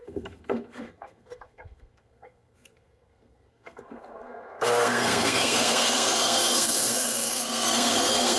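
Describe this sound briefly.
A few light knocks as a wooden board is set against the fence.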